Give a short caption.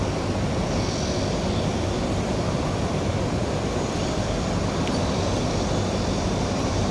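Steady low outdoor rumble of distant rail and road traffic, with a few faint high chirps now and then.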